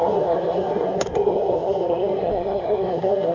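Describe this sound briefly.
Manual spring-loaded desoldering pump being cocked and fired again and again while desoldering the old Omron switch from a mouse circuit board.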